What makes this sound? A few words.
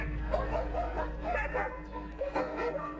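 dog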